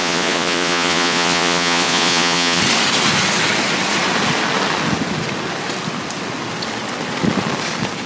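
Rain pouring down on wet pavement and street, a steady hiss, with a couple of short thumps near the end.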